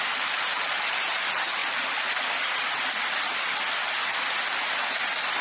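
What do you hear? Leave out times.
Steady rain, an even hiss of falling rain with a few louder single drops ticking now and then.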